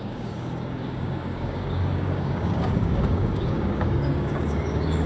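Opel Cascada's 1.6-litre four-cylinder petrol engine pulling the car along the road, heard from inside the open-top cabin with wind and road noise, gradually getting louder.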